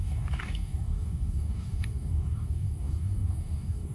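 Water splashing as a fishing gill net is handled: a short splash about half a second in and a bigger one near the end. Under it runs a steady low rumble and a faint chirp repeating about twice a second.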